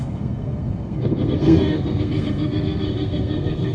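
Low road rumble inside a moving car, then about a second in a long, steady horn blast starts and holds on.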